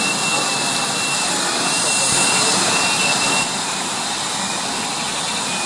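Steady hiss of steam escaping from around a steam locomotive's cylinders, with a thin high whistle running through it. The hiss drops suddenly in loudness about three seconds in, then carries on more quietly.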